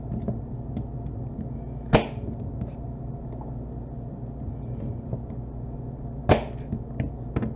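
Celery stalks being cut with a knife on a metal baking sheet: two sharp cracks about four seconds apart, then a few lighter taps near the end.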